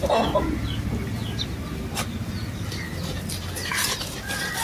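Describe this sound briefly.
A dog scratching in dry, stony dirt and crunching on a lizard it has caught, heard as scattered sharp scrapes and cracks. Chickens cluck now and then in the background.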